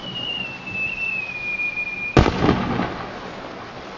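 Aerial firework shell rising with a whistle that sinks slightly in pitch for about two and a half seconds, then one loud bang as the shell bursts, echoing briefly afterwards.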